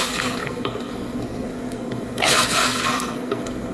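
Herb-and-vinegar dressing splashing in a plastic food-processor bowl as it is given a short pulse, with one brief burst of sloshing about two and a half seconds in.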